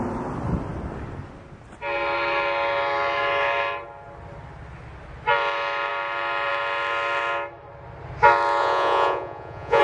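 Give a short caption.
Air horn of NJ Transit locomotive 4203, an EMD GP40PH-2B diesel, sounding the grade-crossing signal: two long blasts, one short.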